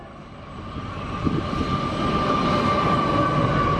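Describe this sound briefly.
Wind buffeting the microphone.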